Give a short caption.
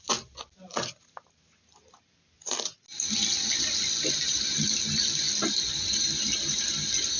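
A knife chopping spinach on a plastic cutting board, several quick strokes.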